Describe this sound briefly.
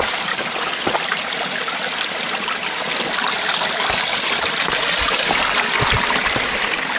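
Small seasonal mountain stream trickling and gurgling over rocks, with scattered light footsteps on the gravel trail.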